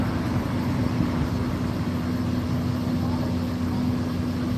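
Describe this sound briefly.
A tow truck's engine idling with a steady, unchanging hum.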